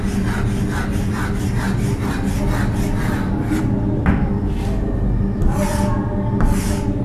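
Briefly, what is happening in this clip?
Chalk scratching on a chalkboard as a row of coil loops is drawn.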